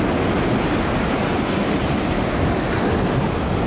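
Surf washing and breaking against a rock shelf in a steady, even rush, with wind buffeting the microphone.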